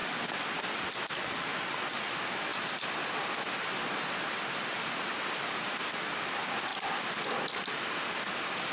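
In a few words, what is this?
computer keyboard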